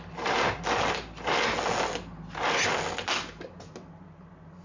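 Manual food chopper worked three times in quick succession, each stroke just under a second as its blades spin through chopped white onion in a plastic bowl. The last stroke ends about three and a half seconds in.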